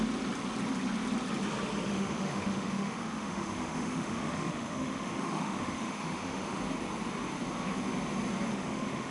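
Steady loud roar of commercial kitchen machinery, with a constant low hum under it.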